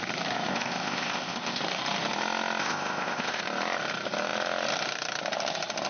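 Racing lawn mower engines running hard, one engine's pitch bending up and down in the middle as a mower passes. Near the end a close mower's engine pulses rapidly as it goes by.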